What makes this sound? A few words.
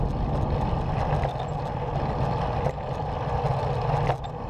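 rolling vehicle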